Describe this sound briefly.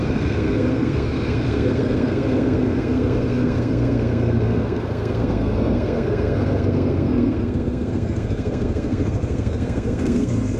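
ATV (quad bike) engine running while riding, heard close up from the rider's own machine, its pitch rising and falling several times as the throttle changes, over a steady rush of wind and tyre noise.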